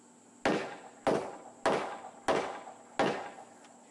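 Framing hammer striking a 2x8 wooden floor joist five times, sharp evenly spaced blows a little under two a second, knocking the joist tight to close a gap at its joint.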